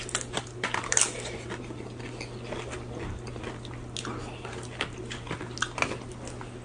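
Close-up crunching and chewing as a person bites into and eats tortilla-chip nachos, with many short crisp crackles. The loudest crunches come about a second in and again near the end, over a faint steady low hum.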